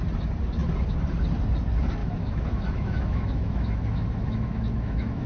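Intercity bus engine running and road noise, a steady low rumble heard from inside the cabin, with faint regular ticking about three times a second.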